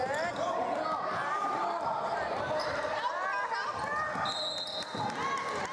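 Basketball game sounds on a hardwood gym court: sneakers squeaking in many short chirps and a ball bouncing, with players' and spectators' voices. A brief steady high whistle sounds near the end.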